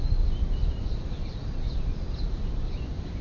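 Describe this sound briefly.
Low, steady ambient rumble with faint, short, high-pitched bird chirps scattered throughout, heard through a trail camera's microphone.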